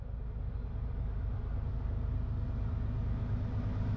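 Approaching diesel freight locomotive, a GE ES44DC with a V12 engine, heard as a steady low engine rumble and hum that grows slowly louder as it nears.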